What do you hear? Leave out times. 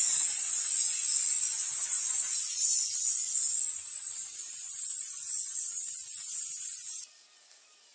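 Handheld sandblasting gun blasting abrasive against a rusty steel sidecar body to strip the rust.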